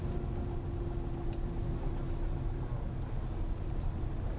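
Single-engine light aircraft's propeller engine running steadily, heard from inside the cockpit as a loud, even rumble with a steady hum that fades out partway through.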